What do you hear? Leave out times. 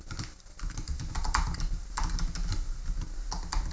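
Typing on a computer keyboard: a run of quick, irregular key clicks with a couple of short pauses, as an email address is typed in.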